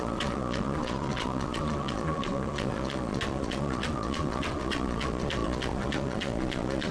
lemmer, vuurtorenweg: marina - the city, the country & me: marina berth
wind blows through sailboat masts and riggings
the city, the country & me: june 21, 2011
Lemmer, The Netherlands, 21 June 2011, ~11:00